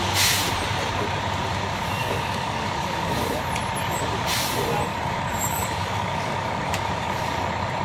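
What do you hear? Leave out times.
Concrete mixer truck running steadily while it discharges concrete down its chute.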